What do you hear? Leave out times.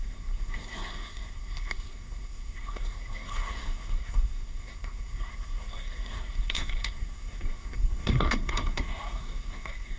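Water lapping and splashing against a kayak hull, with a steady low wind rumble on the microphone.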